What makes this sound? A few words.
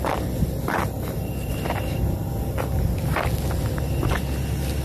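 footsteps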